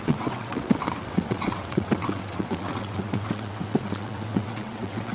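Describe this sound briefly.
Hoofbeats of a ridden horse moving briskly over sand arena footing.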